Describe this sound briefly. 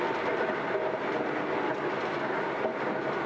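Keisei AE100-series limited-express car running at speed, heard from inside.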